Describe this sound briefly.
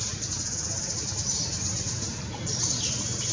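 Forest ambience: a high, pulsing buzz and bird chirps that swell and fade over a steady low hum.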